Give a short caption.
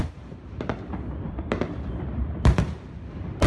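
Aerial fireworks display: dozens of shell bursts banging in quick, irregular succession over a continuous low rumble of further bursts.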